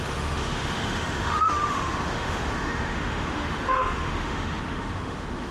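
Steady low rumble of outdoor background noise, with a faint tone that rises and falls about one and a half seconds in and a short pitched toot about four seconds in.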